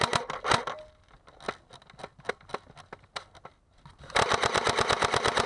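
Airsoft AK-47 replica firing full-auto in rapid, evenly spaced bursts: one burst ends about half a second in, and another starts about four seconds in and runs past the end. Scattered single clicks and pops come in between.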